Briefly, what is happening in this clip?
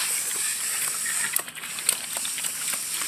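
Several pigs eating feed from a pan: steady noisy munching and rooting, with scattered short clicks.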